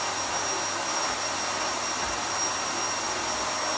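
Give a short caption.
Hoover Performer bagged cylinder vacuum cleaner running with a steady rush of air and a constant high whine while its floor tool is worked over a doormat.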